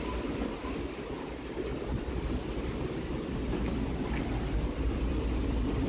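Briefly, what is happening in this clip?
Typhoon wind and rain.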